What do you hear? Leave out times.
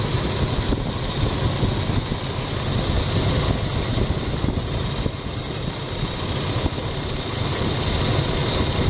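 1999 Ford Explorer 4.0L SOHC V6 idling steadily, with no rise in revs while starting fluid is sprayed around the intake: no vacuum leak shows at those spots, and the rough idle the owner is chasing remains unexplained.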